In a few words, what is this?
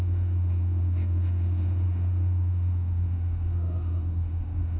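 vehicle interior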